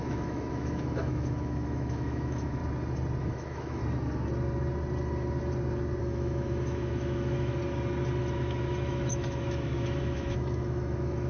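New Holland tractor's diesel engine running steadily under load while pulling a mounted reversible plough through the soil. A steady whine comes in just after a brief dip about four seconds in, and stops shortly before the end.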